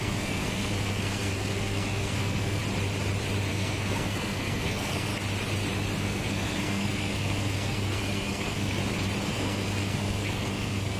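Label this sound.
factory machinery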